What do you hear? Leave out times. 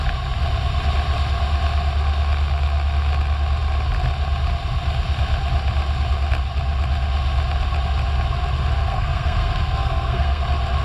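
Wind buffeting a GoPro action camera on a road bike descending at speed: a loud, steady deep rumble.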